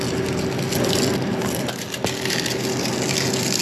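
Crispy arañitas (shredded fried plantain) crackling and crunching as they are crumbled by hand and scattered over a pizza, with a sharp click a little after two seconds and a steady low hum underneath.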